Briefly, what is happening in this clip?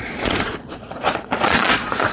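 Paper mailing envelope rustling and crinkling in short, irregular bursts as an item is slid out of it.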